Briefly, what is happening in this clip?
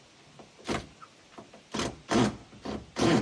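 Cordless drill run in about six short bursts.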